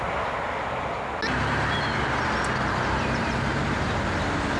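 Steady outdoor rumble of distant road traffic with a low hum, and a few short high chirps. The sound steps up abruptly about one and a half seconds in.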